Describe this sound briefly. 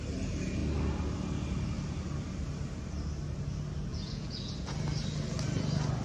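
Steady outdoor background of a low traffic rumble with birds chirping.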